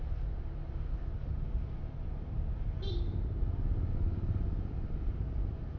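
Motorcycle under way, a steady low engine and wind noise, with one brief higher-pitched sound about two and a half seconds in.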